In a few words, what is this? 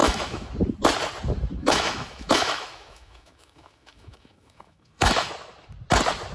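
pistol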